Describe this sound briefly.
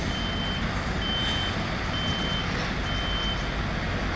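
Heavy diesel machinery running steadily with a deep engine rumble.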